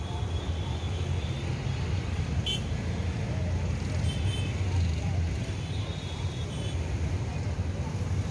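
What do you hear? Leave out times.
Street traffic: a steady low rumble of vehicle engines with short vehicle-horn toots several times.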